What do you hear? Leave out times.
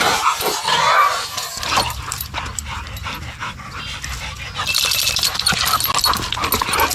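Several dogs playing rough at close range, panting and scuffling, with scattered short knocks and scrapes.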